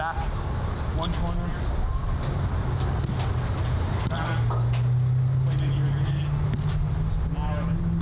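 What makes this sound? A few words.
engine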